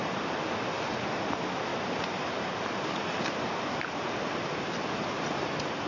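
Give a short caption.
Steady rush of white-water river rapids, with a few faint ticks over it.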